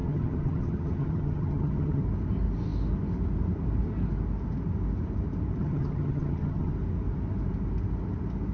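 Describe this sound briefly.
Boeing 737 cabin noise on final approach.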